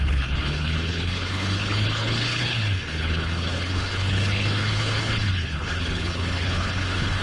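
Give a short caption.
Ariel Square Four's four-cylinder square-four engine running as the motorcycle rides along.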